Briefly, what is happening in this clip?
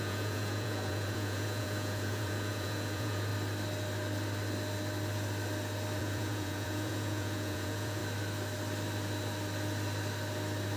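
A sugar pulverizer (grinding mill) runs at full speed, grinding granulated sugar as it is fed into the hopper. It makes a steady, loud hum with a thin high whine above it.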